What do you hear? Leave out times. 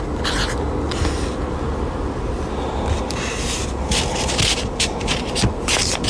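Fountain pen nib scratching across the pages of a Hobonichi Weeks planner as words are written in short, irregular strokes.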